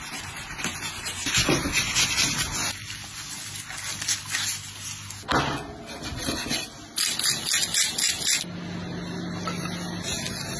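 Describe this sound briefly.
A large cleaver-type kitchen knife cutting and scraping through a big fish on a wooden chopping board: blade strokes rasping along skin and flesh, with sharp knocks of the blade on the board.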